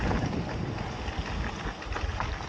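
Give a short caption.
Mountain bike rolling over a dirt fire road: wind rushing over the microphone and tyre noise, with scattered clicks and rattles from the bike over the rough surface.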